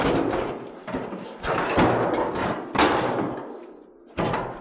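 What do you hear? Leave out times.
Sheet-metal scrap being thrown and shifted onto a truck's load.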